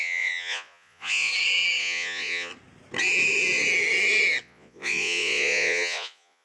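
Warthog squealing in distress while held down by lionesses: four long squeals with short gaps between them.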